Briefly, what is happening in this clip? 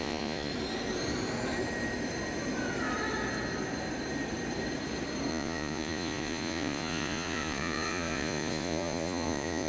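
Crowd ambience in a large echoing mall hall: a steady murmur of voices and background noise with a thin constant high whine.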